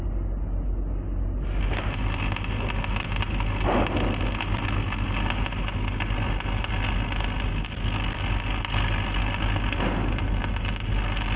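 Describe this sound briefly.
A few light metallic clicks as the workpiece is handled.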